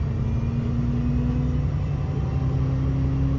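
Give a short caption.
Cabin sound of an Alexander Dennis Enviro 200MMC single-deck bus on the move.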